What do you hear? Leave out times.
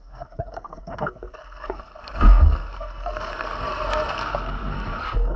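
Water sounds of a diver moving in the water.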